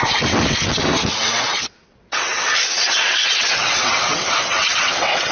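A compressed-air blow gun blasting air into the opened espresso machine to blow out dust and debris, making a loud steady hiss. It cuts off for about half a second about one and a half seconds in, then starts again.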